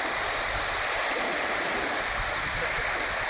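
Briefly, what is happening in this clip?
Sea waves breaking and washing up a sandy beach.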